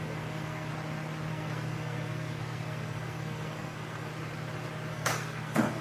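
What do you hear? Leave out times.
Steady low hum.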